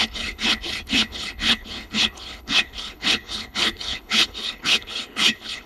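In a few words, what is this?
saw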